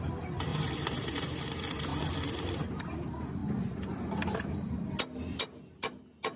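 Stick (arc) welding crackling on a steel truck frame rail for about two seconds, followed near the end by four sharp hammer blows on the steel frame, about two a second.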